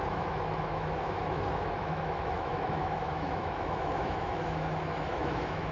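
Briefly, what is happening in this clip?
Jakarta MRT train running between stations, heard inside the carriage: a steady rumble of wheels on rail with a steady low hum.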